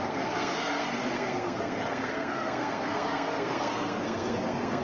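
Several winged sprint cars racing on a dirt oval, their V8 engines running hard together, with pitches wandering up and down as the cars go around.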